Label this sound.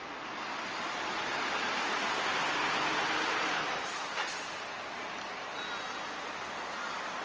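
bus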